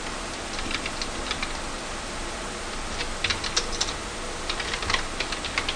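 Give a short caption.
Computer keyboard being typed on.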